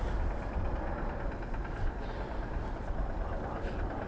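Ottobock B500 electric wheelchair on the move, giving a steady running noise of motors and tyres with a low rumble and a few light clicks.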